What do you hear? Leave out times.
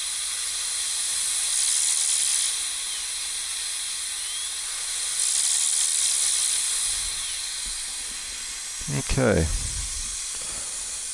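High-speed dental handpiece cutting a crown preparation, a hiss of air and water spray over a steady suction hiss.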